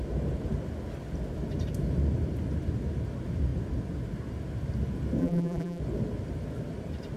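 Low rumbling thunder over rain, swelling about five and a half seconds in.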